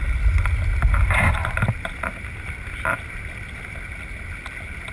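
Water sloshing and splashing as a camera is lifted from a creek pool through the surface: a muffled underwater rumble, a loud splash about one and a half seconds in and a shorter one about three seconds in, then the faint steady sound of the creek.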